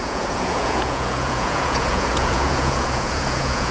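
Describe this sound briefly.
Class 77 diesel-electric freight locomotive approaching.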